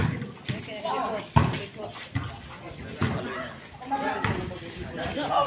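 A volleyball being struck during a rally: a few sharp hits, a second or more apart, the last one at the net near the end as a spike. Players' voices call out across the court between the hits.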